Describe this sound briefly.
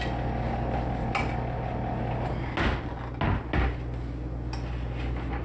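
A tall stainless steel pot being handled on a smooth glass cooktop.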